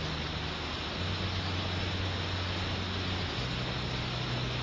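Steady roar of a high waterfall in heavy flow, a continuous rushing of falling water. A low steady hum runs underneath and shifts pitch about half a second in and again near the end.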